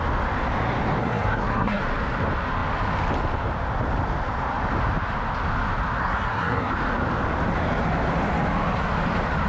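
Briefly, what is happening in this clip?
Steady rush of wind on a bike-mounted action camera's microphone while riding, mixed with the continuous noise of car traffic passing on the road alongside.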